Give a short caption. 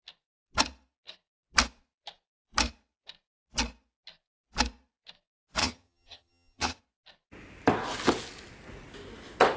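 Coffee vending machine running.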